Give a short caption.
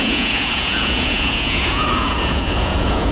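Kintetsu 5820-series electric train pulling away, its inverter motor whine rising in pitch over the rumble of the wheels.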